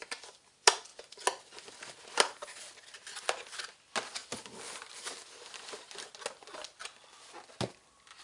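Cardboard product box being opened by hand: a printed card sleeve pulled apart and a white inner box slid out of it, with rustling and scraping of card and scattered sharp clicks and snaps.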